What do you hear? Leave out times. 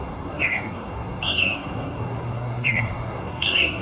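A songbird calling over and over.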